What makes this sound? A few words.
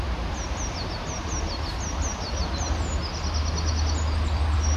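bird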